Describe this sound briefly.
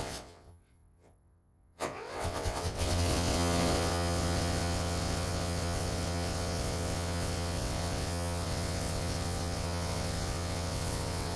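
Craftsman LT2000 lawn tractor's engine being started.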